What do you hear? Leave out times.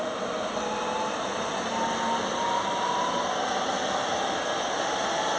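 Pesa Elf (EN76) electric multiple unit passing close by, its rolling noise growing louder, with a whine from the electric drive that rises slowly in pitch as the train gathers speed.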